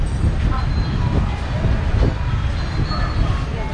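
Outdoor street-market ambience: a steady low rumble with faint voices of people in the background.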